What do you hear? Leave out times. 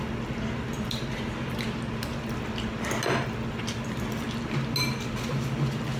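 Metal forks clinking against glass bowls of noodles.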